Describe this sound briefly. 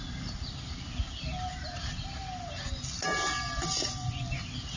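An aloo paratha frying in oil and butter in a metal kadai, sizzling steadily.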